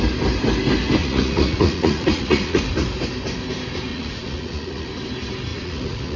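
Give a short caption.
Freight train tank cars rolling past close by: a steady rumble of steel wheels on rail with runs of clickety-clack over the rail joints.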